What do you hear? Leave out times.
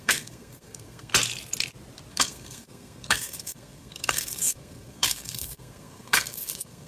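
Soft crackling and clicking as hands press and knead a fluffy slime in a glass bowl.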